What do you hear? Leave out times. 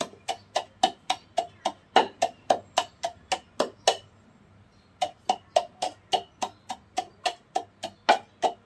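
Wooden pestle pounding in a wooden mortar, crushing naphthalene mothballs into fine powder.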